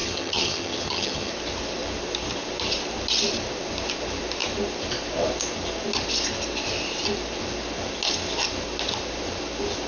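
Spoon scraping sour cream out of a plastic tub into a bowl: irregular soft clicks and short scrapes against the tub, with wet dollops landing.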